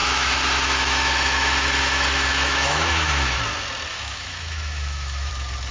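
DeLorean's PRV V6, newly converted to a two-barrel carburetor, running at a high idle just after starting. About halfway the throttle linkage is worked with a quick blip, and the engine settles to a slower, quieter idle.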